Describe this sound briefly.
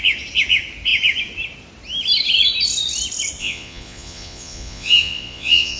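Small songbirds singing and calling.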